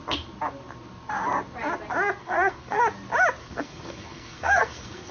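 One-week-old Labrador puppies whimpering: a quick run of four short, high squeaks, each rising then falling in pitch, about two to three and a half seconds in, and one more near the end, over soft rustling.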